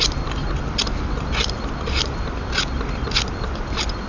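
The spine of a Helle Eggen knife scraping in short, repeated strokes, a little under two a second.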